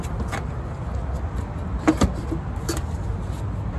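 A few light, scattered clicks and taps as a hose clamp is loosened and the air intake duct is worked off the engine, over a steady low rumble.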